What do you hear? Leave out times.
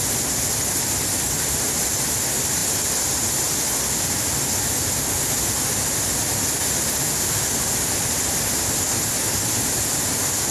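Massed chatter of a huge bat colony roosting in a cave, blending into a steady high-pitched hiss that does not change.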